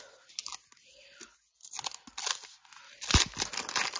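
Foil trading-card pack wrapper crinkling and being torn open, with irregular crackling that is loudest about three seconds in, where there is one sharp snap.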